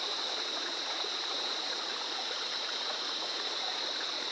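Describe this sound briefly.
A small stream of running water, flowing steadily, with a steady high-pitched note over it.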